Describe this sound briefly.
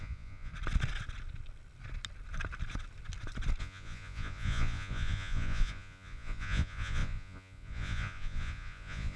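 Mountain bike ridden fast down a dirt forest trail: wind buffeting the camera microphone, tyre noise on the dirt, and the bike rattling with frequent sharp knocks over bumps.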